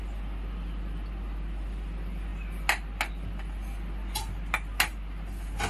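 A wok of mustard oil heating on a gas stove: a steady low hum, then about six sharp clicks and pops in the second half.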